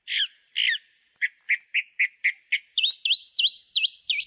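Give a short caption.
Chalk-browed mockingbird (sabiá-do-campo) singing: long phrases of varied notes, many given as quick repeated runs, broken by a few short pauses.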